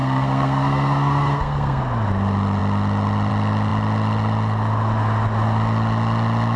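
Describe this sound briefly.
Exhaust note of a remapped MG ZR 2.0 TD's four-cylinder turbo diesel, heard at the tailpipe of its decat pipe and Scorpion exhaust while the car is driven, over road and wind noise. The engine drones at fairly steady revs that creep slowly upward.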